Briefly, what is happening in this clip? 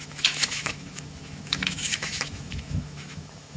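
Paper and card being handled: a thin booklet's pages leafed through and stiff printed cards slid over cardboard packaging, in irregular short rustles and crackles.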